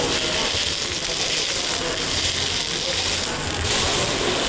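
Duck-meat burger patty sizzling steadily in hot oil in a frying pan as it is turned over with a metal spatula.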